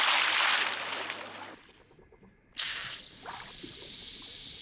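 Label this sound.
whoosh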